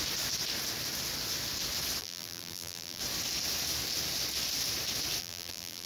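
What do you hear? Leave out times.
Heavy rain pouring steadily onto pavement, flooded tarmac and parked cars, a continuous dense hiss of falling water.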